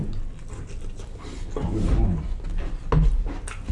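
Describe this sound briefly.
Close-up eating sounds of fried catfish fillet being torn, bitten and chewed, with wet mouth clicks and smacks.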